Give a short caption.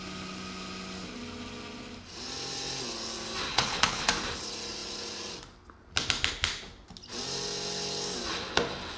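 Bosch GSR 12V-15 cordless drill/driver's motor and gearbox running in several short bursts, speeding up and slowing down in one of them.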